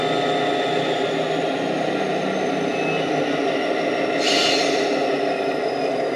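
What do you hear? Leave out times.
Kato Sound Box playing a synchronized EMD diesel locomotive sound through its speaker: the engine runs steadily under a high whine that slowly falls in pitch.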